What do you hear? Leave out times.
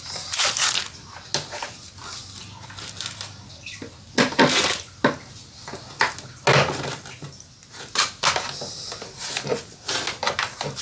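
Irregular knocks, clicks and short scrapes of a small two-stroke sprayer engine being set onto a backpack sprayer's plastic frame and its mounting bolts turned in by hand. The engine is not running.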